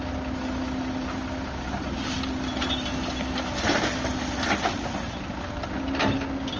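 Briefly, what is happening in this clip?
Caterpillar hydraulic excavator's diesel engine running steadily, its pitch stepping up and down as the hydraulics take load. Three clusters of clattering knocks and thuds come as the steel bucket digs into earth and drops its load into the dump truck's bed.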